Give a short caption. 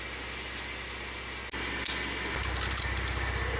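Metal hand tools clicking and clinking in the spark plug wells of a Volkswagen EA888 engine, with a sharp cluster of clinks shortly before a steady low machine hum stops.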